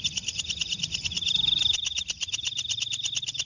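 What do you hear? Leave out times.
Walang kecek, a green leaf-winged katydid, stridulating.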